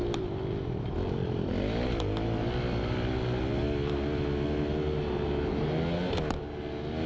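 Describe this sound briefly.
Kawasaki KLX110's small single-cylinder four-stroke engine revving up through the gears and easing off again and again while ridden hard on a dirt track.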